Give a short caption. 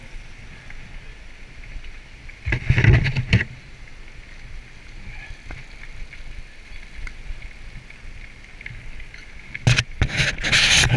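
Mountain bike rolling fast down a gravel track, heard from a helmet camera: a steady hiss of tyres and riding noise.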